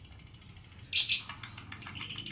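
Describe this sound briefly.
Lovebird chattering in long, fast, high-pitched trills.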